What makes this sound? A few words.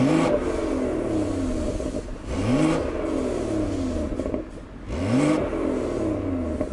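car exhaust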